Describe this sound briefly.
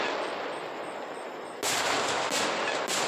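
Aerial fireworks shells bursting.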